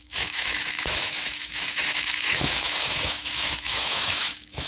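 Plastic packaging crinkling and rustling in irregular bursts as a parcel is unwrapped, with a couple of sharp clicks.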